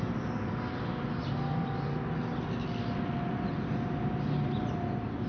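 Steady low rumble of city traffic, with the faint, steady tones of distant outdoor warning sirens sounding alert.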